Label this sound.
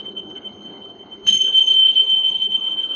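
tingsha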